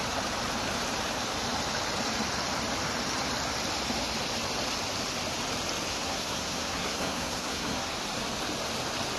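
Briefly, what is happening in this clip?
Small mountain brook splashing down a little cascade over rocks: a steady rush of running water.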